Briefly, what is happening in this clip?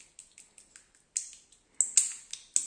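Sharp snapping clicks from a masseur's fingers working the skin of a man's bare chest in a hand massage. They start faint and sparse.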